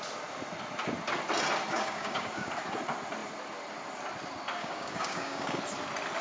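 Liebherr crawler excavators working on brick demolition rubble: the engine runs under a steady clattering of steel tracks and shifting rubble. Sharp knocks stand out about one and a half seconds in and again near the end.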